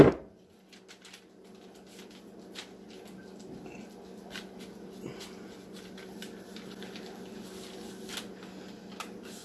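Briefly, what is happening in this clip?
Silicone spatula scraping and patting a damp chia-and-seed cracker mixture flat on parchment paper, soft scattered ticks and rustles.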